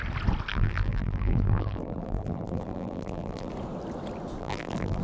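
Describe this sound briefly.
Water sloshing and splashing around a float tube as fins kick and a fishing line is hauled in by hand.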